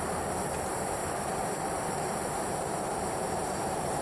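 Propane burner of a small melting furnace running with a steady roar.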